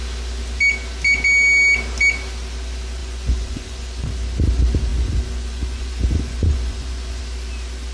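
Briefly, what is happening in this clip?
Ricoh MP C copier's operation panel beeping with each press of its keys and touchscreen: scattered single beeps.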